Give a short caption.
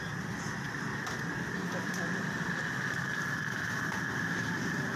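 Steady outdoor urban background noise with indistinct voices, broken now and then by short sharp knocks.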